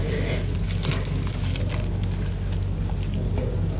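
Small clicks and rustles of a gold pendant and its paper price tag being picked up and handled, densest around the middle with one sharper click, over a steady low hum.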